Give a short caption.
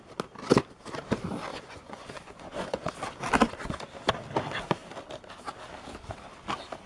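Cardboard box and plastic packaging being handled and opened.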